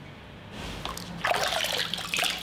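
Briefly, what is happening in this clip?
Angle grinder running at full speed while cutting into a brick chimney, its pitch stepping as the load changes.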